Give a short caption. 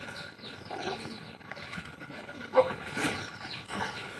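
Birds chirping and calling in a farmyard.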